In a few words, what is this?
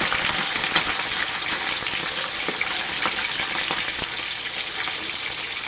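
frying fish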